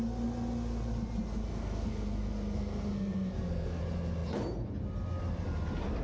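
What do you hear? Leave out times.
Autocar/Heil front-loader garbage truck lowering an emptied dumpster on its hydraulic arms.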